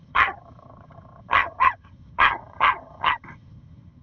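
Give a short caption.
A young Yorkshire terrier barking in short, sharp, high-pitched barks, about a dozen at an uneven pace and often in quick pairs or threes.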